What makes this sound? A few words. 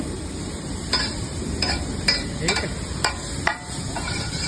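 spatula on griddle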